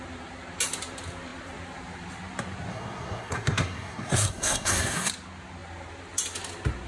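A cordless drill working the screws out of a microwave's metal mounting trim: a run of sharp clicks and knocks, bunched near the middle and again near the end.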